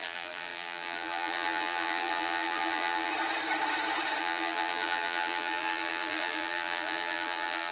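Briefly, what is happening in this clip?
Rose Mfg. 20-inch Rociprolap vibrating flat lap running with a load of rock specimens in grit slurry.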